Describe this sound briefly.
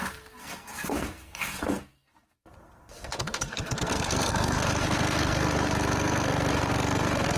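A few knocks, a short pause.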